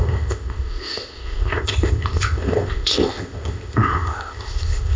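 A person chewing and biting on seasoned thick-cut chips, with a few short mouth clicks and two soft low rumbles in the first half.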